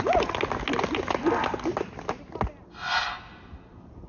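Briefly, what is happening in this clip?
A small golf gallery clapping.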